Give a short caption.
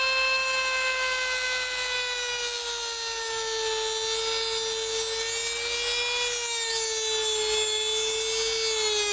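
Mini rotary tool (Dremel-type) with a cut-off disc whining at high speed as it cuts through the protruding end of a metal screw.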